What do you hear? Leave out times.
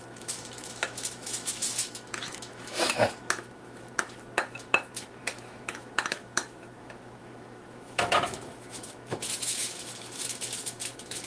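Food-prep handling sounds: a spoon scraping and clinking against a glass mixing bowl, with ground chicken mixture pressed and patted out onto crinkling aluminium foil.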